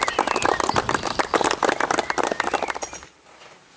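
A small crowd applauding with dense, irregular hand claps, cut off abruptly after about three seconds.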